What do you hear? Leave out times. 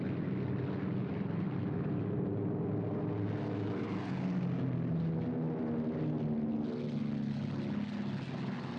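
Propeller-driven B-17 Flying Fortress bombers, their radial piston engines droning steadily through the whole stretch.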